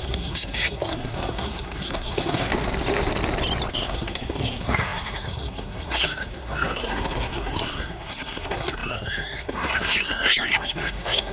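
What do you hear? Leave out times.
Many mynas, bulbuls and sparrows calling at once as they are let out of a cage.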